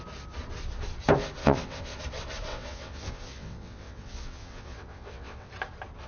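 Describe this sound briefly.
A stiff brush scrubbing the bare metal floor of a Jeep's stripped interior, a dense rasping rub.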